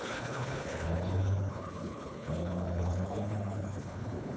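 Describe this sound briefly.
Loaded log truck's diesel engine pulling away and working up through the gears.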